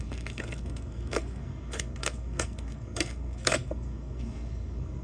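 Thin plastic yogurt cup crackling and snapping, about half a dozen sharp clicks spread over a few seconds, as a slab of hardened epoxy is pulled free of it by the wooden stir stick set in it. A steady low hum runs underneath.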